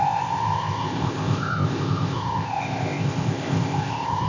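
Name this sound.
variometer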